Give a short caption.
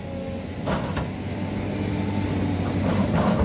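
SANY hydraulic excavator's diesel engine running steadily under load while its steel bucket digs into rocky soil, with repeated sharp knocks and scrapes of the bucket against rock and earth.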